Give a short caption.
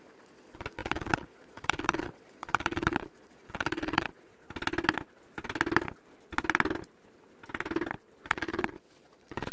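Hand-pushed carving gouge cutting small grooves into teak.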